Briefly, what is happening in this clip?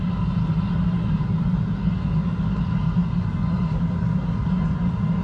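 Steady low mechanical hum of running machinery, with a thin steady high tone above it.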